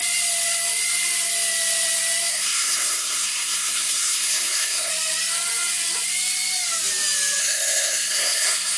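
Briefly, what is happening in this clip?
Angle grinder with a flap disc grinding the steel of an old axe head.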